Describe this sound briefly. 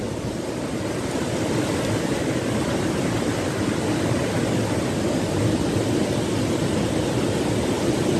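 Steady rushing of a swollen, flooding river in full spate, mixed with falling rain.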